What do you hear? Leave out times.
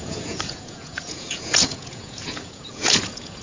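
Footsteps on a muddy riverbank.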